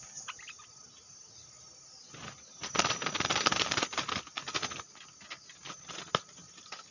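A wild bird flapping its wings and scrabbling at a bamboo trap cage, a fast flurry of rustles and taps that starts about two and a half seconds in, with one sharper tap near the end.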